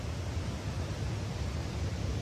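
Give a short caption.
Athirappilly Falls in heavy flow.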